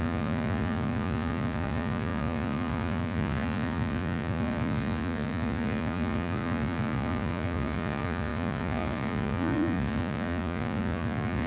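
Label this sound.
machine hum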